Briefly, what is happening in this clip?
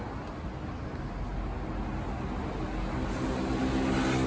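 Busy city-road traffic noise, with a motorcycle's engine passing close by.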